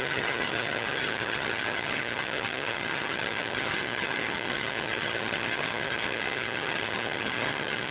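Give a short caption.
Freight train of open-top gondola wagons rolling past on a curve: a steady, loud rolling and rattling of steel wheels on the rails, with a steady high squeal running over it.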